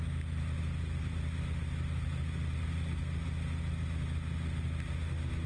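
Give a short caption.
Aero Adventure Aventura II amphibious light aircraft in level flight: its pusher engine and propeller drone steadily, with air rushing past the camera on the hull's nose.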